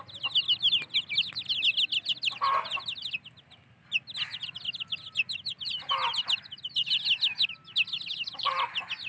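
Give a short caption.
A flock of young kampung (village) chickens peeping rapidly and continuously in high notes.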